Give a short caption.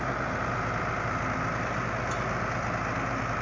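Diesel engine of a wheeled Hitachi excavator running steadily.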